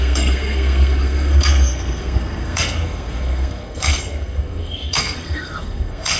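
Sledgehammers striking a metal tent stake to drive it into the ground: six sharp clanging strikes with a short ring after each, about one strike a second in a steady rhythm.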